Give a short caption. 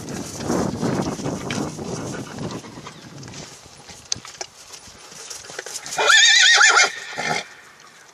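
A horse's hooves on dry grass, soft uneven thuds.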